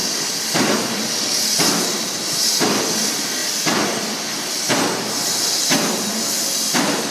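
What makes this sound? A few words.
pile driver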